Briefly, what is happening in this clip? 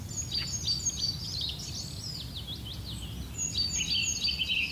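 Birds chirping and twittering continuously in quick, overlapping high calls, over a steady low background rumble.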